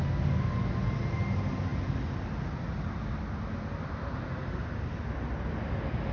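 City street traffic: a heavy vehicle's low engine rumble, loudest at the start and slowly fading, over a steady traffic hum. The sound drops off suddenly near the end.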